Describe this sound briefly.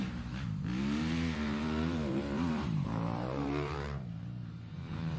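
Dirt bike engine revving hard up and down as it rides a dirt hill climb, its pitch rising and falling again and again with the throttle, with a few short dips where it eases off.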